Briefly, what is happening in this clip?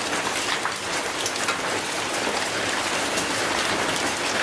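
Steady rain falling on concrete paving and an old rusty metal gate: a dense, even hiss made of countless small drop impacts.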